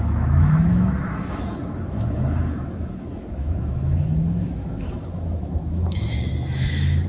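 A car engine running in a parking lot, revving up twice with its pitch rising and falling back to a steady drone, as the driver spins around on the ice. A short higher-pitched whine comes near the end.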